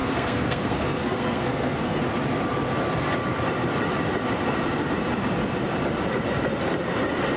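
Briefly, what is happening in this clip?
A train passing close by.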